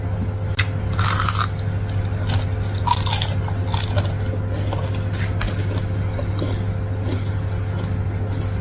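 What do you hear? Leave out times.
Close-miked chewing of a mouthful of Samyang carbonara instant noodles: many small wet mouth clicks and smacks, over a steady low hum.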